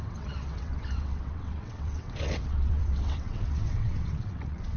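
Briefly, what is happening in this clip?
Water sprinkling from a plastic watering can's rose onto the soil and moss of a bonsai, over a steady low rumble.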